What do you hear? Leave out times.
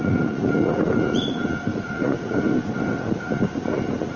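Japanese railway level-crossing alarm sounding steadily, over a low, uneven rumble.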